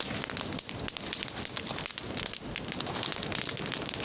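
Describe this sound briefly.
Wood campfire crackling, a dense, irregular run of sharp pops and snaps.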